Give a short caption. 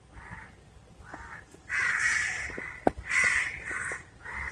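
A bird giving a series of about eight harsh calls in a row, some short and some drawn out.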